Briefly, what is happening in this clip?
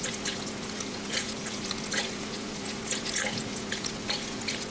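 Electric cat water fountain running: its pump hums steadily under water trickling down the dome. A cat laps at the stream, adding many short, irregular wet splashes.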